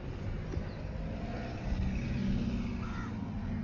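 Street traffic: a motor vehicle going past, its engine hum swelling about two seconds in and then fading, over a steady low rumble.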